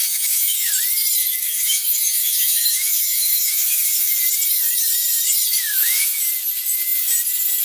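Electric angle grinder running with a steady high whine, its disc grinding the rusty steel of an old Mercedes W460 split bumper with a hissing rasp. The whine sags briefly several times as the disc is pressed into the metal under load.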